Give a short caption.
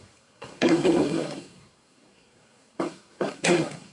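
Plastic clicks and rattles of hands handling an LED downlight and its cable.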